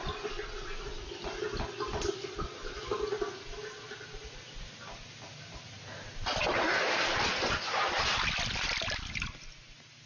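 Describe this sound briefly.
Rushing water in surges.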